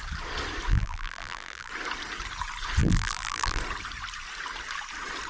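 Creek water trickling steadily over stones, with two brief dull thumps about a half and two and a half seconds in.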